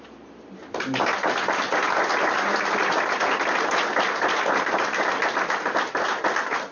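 Small audience applauding: many hands clapping, starting suddenly about half a second in and stopping near the end.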